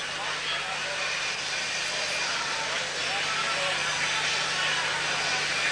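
Arena crowd noise at a boxing match: a steady din of many voices, slowly growing a little louder, over a low steady hum.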